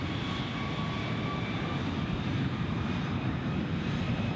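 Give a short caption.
Airbus A330-200's twin Rolls-Royce Trent 772B-60 turbofans spooling up to take-off thrust.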